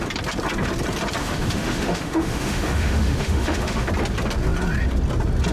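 Hail and heavy rain pelting a car's roof and windshield, heard from inside the cabin: a dense, steady patter of small hits.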